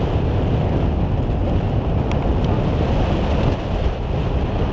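Wind buffeting the microphone at the bow of a boat under way at sea, a steady low rumbling rush with the noise of the boat and water beneath it.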